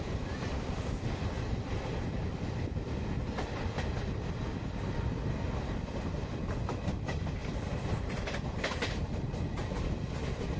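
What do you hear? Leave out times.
Passenger train running along the track, heard from aboard the coach: a steady rumble of wheels on rail with irregular clacks as the wheels run over rail joints and points.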